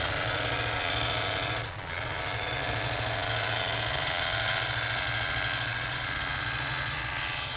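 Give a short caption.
Table saw running steadily while a plywood panel is fed through the blade, cutting a rabbet along its edge.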